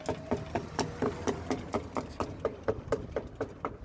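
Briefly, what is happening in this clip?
Knife chopping grilled kokoreç (lamb intestines) on a cutting board.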